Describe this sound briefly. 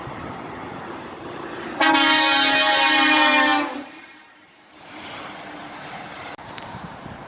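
Motorway traffic passing beneath a bridge, with truck air horns sounding.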